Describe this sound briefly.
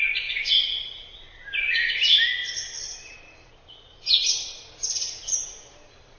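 Songbirds singing: phrases of short, quick chirping notes, repeated with brief pauses in between.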